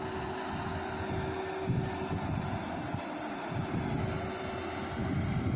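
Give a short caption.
Rice combine harvester's engine running steadily.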